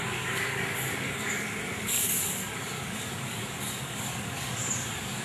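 Steady background hum and hiss, with a short high hiss about two seconds in and a few faint high chirps near five seconds.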